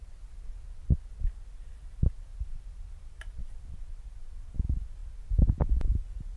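Kitchen knife cutting potatoes into wedges on a ceramic plate: irregular dull knocks as the blade goes through and meets the plate, several in quick succession about four and a half to five and a half seconds in.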